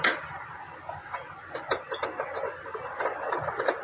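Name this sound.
handling clicks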